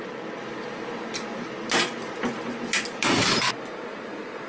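A 3D-printed plastic bracket cracking and snapping under load: one sharp crack about one and a half seconds in, then a louder half-second burst of cracking and clatter from the metal crane scale and chain about three seconds in.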